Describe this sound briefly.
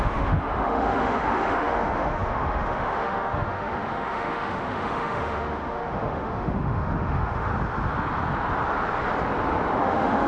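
Road traffic on a dual carriageway: a steady hiss of tyres on the road with the diesel engine of an approaching Scania S 500 articulated lorry.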